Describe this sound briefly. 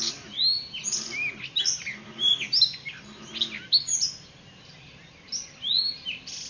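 Birds calling outdoors.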